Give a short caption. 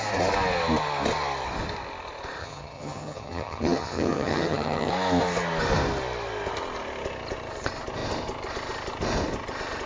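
Off-road dirt bike engine revving up and down under throttle, in two surges.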